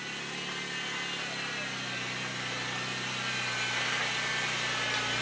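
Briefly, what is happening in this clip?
An off-road vehicle driving slowly over a rough dirt trail, heard as a steady low rumble from on board.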